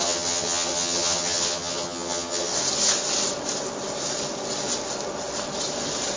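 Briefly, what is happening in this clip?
Bubble wrap and plastic packaging rustling and crinkling as a laptop keyboard is handled and unwrapped, over a steady low hum.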